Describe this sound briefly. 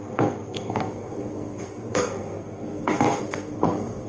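Metal spoon scooping thick hummus out of a plastic food processor bowl onto a plate, giving about half a dozen short, soft knocks and scrapes spaced irregularly.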